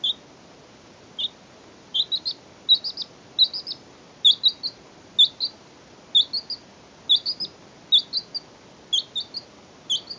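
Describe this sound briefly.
Baby chick peeping.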